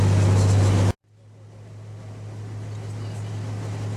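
A tour boat's engine runs with a steady low hum. About a second in, the sound cuts out abruptly at an edit, then fades gradually back in with the same engine hum.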